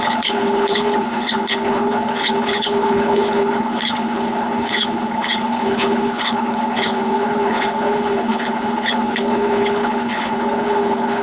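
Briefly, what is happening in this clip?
Kitchen knife slicing sweet peppers on a wooden cutting board.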